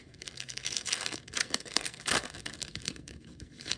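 A trading card pack's wrapper being torn open and crinkled in the hands, a dense crackling that grows loudest in the middle with a couple of sharp rips before it eases off near the end.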